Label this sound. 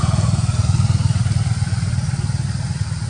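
motor vehicle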